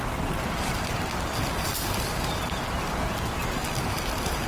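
Fish grilling over a charcoal fire: a few scattered crackles and pops over a steady hiss.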